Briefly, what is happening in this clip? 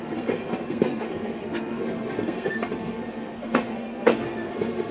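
An express train running at speed, heard from an open coach door: the rumble of the running gear with a few sharp clicks from the wheels on the track.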